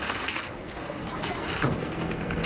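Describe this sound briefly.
Metal shovels and picks scraping and striking gravel and broken pavement in repeated strokes, with sharp clinks of metal on stone.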